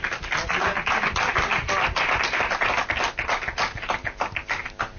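Audience applauding, the claps thinning out near the end.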